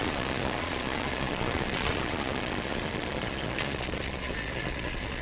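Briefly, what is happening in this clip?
Motorcycle engine running on the move under heavy wind noise on the microphone.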